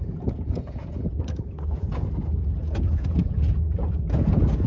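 Wind buffeting the microphone aboard a small boat at sea: a low rumble that grows louder in the second half, with scattered light knocks.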